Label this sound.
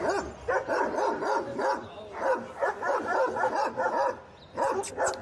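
dog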